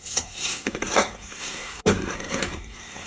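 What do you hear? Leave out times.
Hands working raw boneless chicken feet in a bowl of water with vinegar and salt to clean them.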